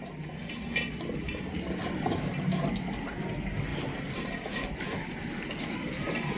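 Stainless steel food bowls clinking and scraping on a tiled floor as several dogs eat from them: a steady scatter of small metallic clicks and knocks.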